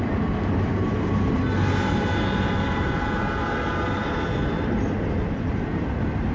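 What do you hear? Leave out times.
Freight train of boxcars rolling past close by: a steady rumble of steel wheels on rail.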